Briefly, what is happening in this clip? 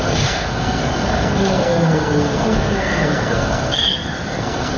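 Indistinct chatter of several voices over steady background noise in a busy building, broken by a few short, sharp calls.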